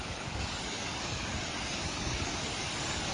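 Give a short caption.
Steady rushing noise of a waterfall, growing louder as it is approached, with wind buffeting the microphone in low gusts.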